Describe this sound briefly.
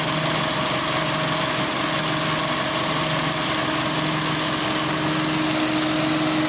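Single-cylinder diesel engine running steadily, driving a grass chopper with nothing being fed in, its note pulsing slowly and evenly.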